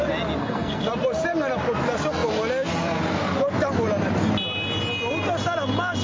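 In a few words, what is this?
speech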